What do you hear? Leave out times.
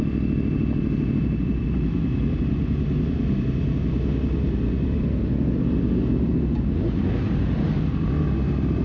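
Sport motorcycle engine running as the bike rides along, heard from the rider's seat.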